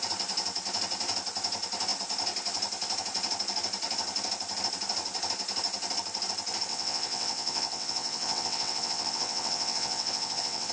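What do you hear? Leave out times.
Aster live-steam model of a BR 52 steam locomotive under steam.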